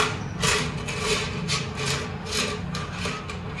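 Soft, repeated rasping scrapes from a bare copper wire coil, about two to three strokes a second, as a battery-and-neodymium-magnet train creeps slowly through it. The crawl and the sticking come from a used, weakened AA battery.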